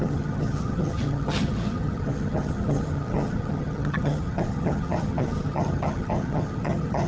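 Dry-erase marker writing on a whiteboard: a run of short taps and strokes, thickest in the second half, over a steady low room hum.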